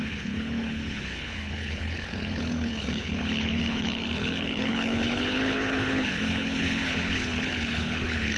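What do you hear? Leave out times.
Sport quad (ATV) engine heard from onboard at race pace, revving up and easing off again and again as the rider accelerates and backs off through the turns.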